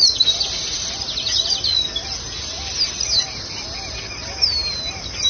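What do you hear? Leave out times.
Chestnut-capped blackbird (Chrysomus ruficapillus) singing: bursts of high chirps and quick whistled sweeps, coming thick and overlapping.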